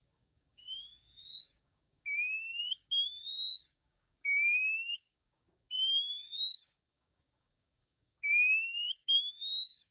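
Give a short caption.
Oriental magpie-robin singing: a loud burst of rapid chattering notes.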